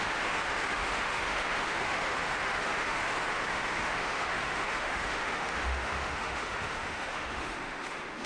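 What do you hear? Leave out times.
A large concert-hall audience applauding to greet the violin soloist.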